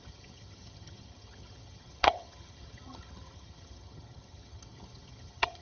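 Two sharp pops, the first a little over two seconds in and the second about three and a half seconds later: corn kernels bursting in hot oil in a cast-iron kazan. Each pop leaves a brief ring, over a steady low rumble.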